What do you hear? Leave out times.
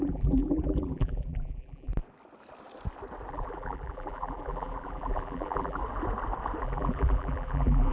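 Creek water heard with the camera under the surface: bubbling and gurgling with many small clicks and knocks.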